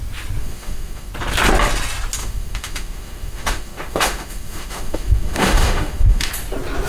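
Clicks, knocks and a steady low rumble of a handheld camera being handled and moved about in a small room.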